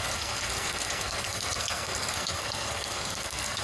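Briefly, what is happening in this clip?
Steady rain falling at night, a constant hiss with many sharp drip ticks of drops striking near the microphone.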